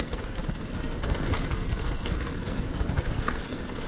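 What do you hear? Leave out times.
Mountain bike riding fast down a dirt forest trail: a steady rumble of tyres and wind on the bike-mounted microphone that swells and fades with speed, broken by short knocks and rattles as the bike goes over bumps and roots.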